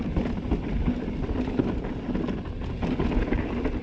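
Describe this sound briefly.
Mountain bike being ridden along a dirt singletrack trail: tyres rolling over dirt and roots in a steady rushing noise, with many small rattles and knocks from the bike throughout.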